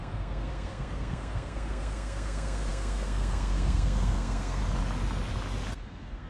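A road vehicle passing close by: tyre and engine noise building to a peak about three and a half seconds in, then cut off suddenly.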